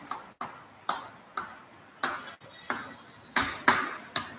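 Chalk tapping and scratching on a blackboard during writing: a run of short, sharp, irregular taps, about two a second.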